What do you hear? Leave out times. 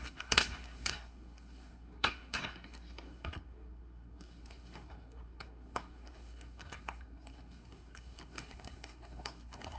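Scattered clicks and taps of hard plastic being handled as a screwdriver undoes the small screw on a toy remote control's battery cover.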